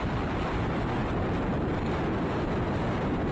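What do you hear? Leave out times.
Loud, steady wind noise from an F3 tornado's winds blasting over a ground-level probe camera's microphone, with no let-up.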